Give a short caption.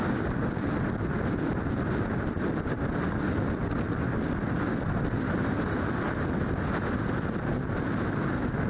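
Steady rush of wind and road noise from a car driving along a paved highway, picked up by a GoPro Hero3+ camera's microphone.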